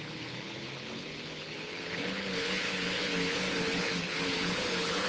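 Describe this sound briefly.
Modified pulling tractor's supercharged engine at full throttle under load.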